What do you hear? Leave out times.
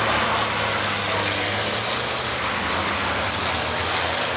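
Racing trucks' diesel engines running, a steady mix of engine drone and road noise.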